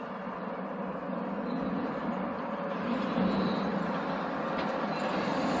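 Steady rumble of passing vehicle noise that grows louder over a few seconds, with a faint whine in it.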